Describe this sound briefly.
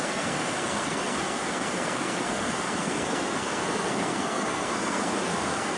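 A mountain river running high after the winter rains, rushing over rocks in white-water rapids: a steady, even rush of water.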